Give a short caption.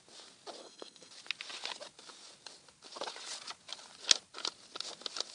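A sheet of paper being folded and creased by hand: irregular rustles, crinkles and short scrapes as fingers press and run along the folds.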